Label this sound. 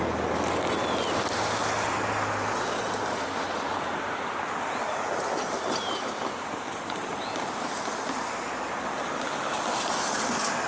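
train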